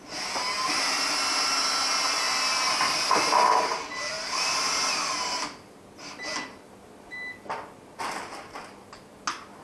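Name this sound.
power tool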